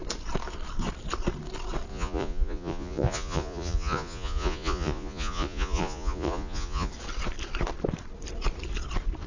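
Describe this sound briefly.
Close-miked crunching and chewing of soft, powdery pink frozen ice, with many irregular crisp crackles.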